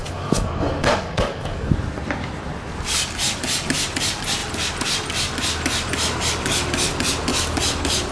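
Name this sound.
spray bottle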